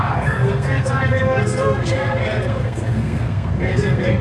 Recorded at the Joe Shear Classic an ARCA Midwest Tour Super Late Model Race at Madison International Speedway. This starts just prior to driver introductions and goes through the driver introductions, the command to start engines, the 200 lap race and the victory lane interview with the winner.